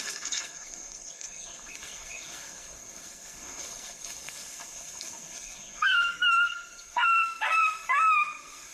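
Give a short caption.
A beagle baying on a fresh deer track.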